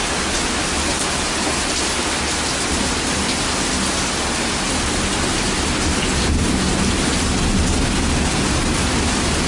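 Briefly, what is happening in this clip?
Heavy rain falling steadily, with low rumbles of thunder swelling up a few times.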